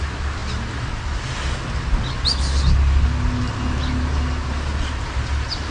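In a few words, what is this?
kitten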